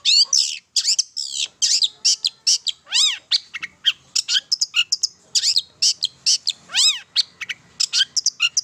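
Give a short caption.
Long-tailed shrike (cendet) singing in full voice: a fast, nearly unbroken run of short chirps and whistled rising and falling notes.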